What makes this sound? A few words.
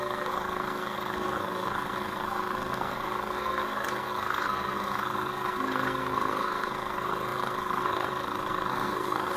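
milling machine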